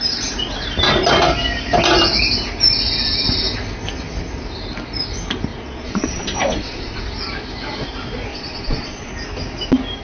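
Small birds chirping in short repeated bursts, with two loud knocks about a second and a half and two seconds in, and a single sharp click near the end.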